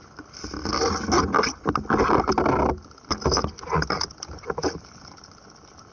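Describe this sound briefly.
Underwater water noise picked up by a camera in its housing.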